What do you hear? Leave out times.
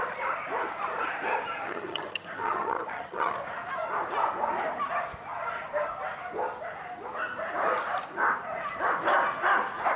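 Several dogs barking and yipping as they play.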